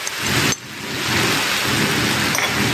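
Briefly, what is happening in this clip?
Ground pork and chopped green onions sizzling in a hot wok while a spatula stirs them: a steady frying hiss.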